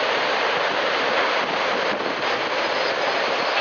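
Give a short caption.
Steady rush of large ocean waves breaking on a beach, mixed with strong wind.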